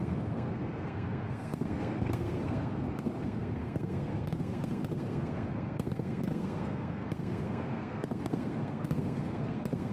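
Fireworks barrage: aerial shells and crackers going off in rapid, overlapping bangs that merge into a loud, continuous din, with sharp cracks standing out all through it.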